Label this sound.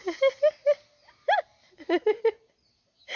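dog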